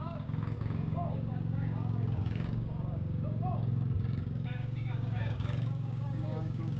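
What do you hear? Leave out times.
Tractor engine running steadily, under scattered voices of people talking.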